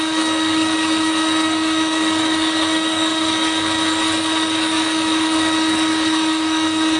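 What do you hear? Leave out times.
A small lathe and a 400-watt HILDA tool post grinder with a carbide ball burr running together, enlarging the bore of a brass part: a steady high motor whine.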